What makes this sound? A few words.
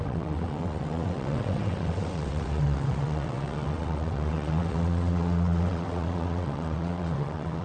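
traffic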